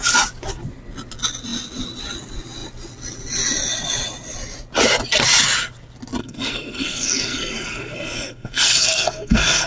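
Marker and snap-off utility knife working foam core board: the pen rubs as it traces an egg shape and the blade scrapes through the board. Two sharp taps come about five and a half and nearly nine and a half seconds in.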